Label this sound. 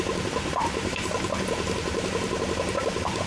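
straw bubbling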